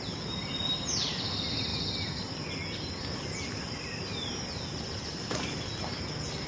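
Riverside outdoor ambience: a steady high insect drone and scattered bird chirps and calls over a low rumble. Two short clicks come in the second half.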